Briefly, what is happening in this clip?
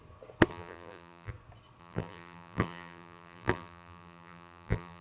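Clicks of a computer mouse and keyboard.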